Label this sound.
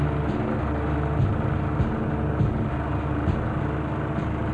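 generator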